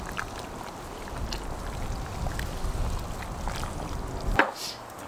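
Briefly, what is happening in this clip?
Metal ladle scooping thick borscht from a cauldron and pouring it into an enamel bowl: wet sloshing and dripping with light clinks, over a low rumble.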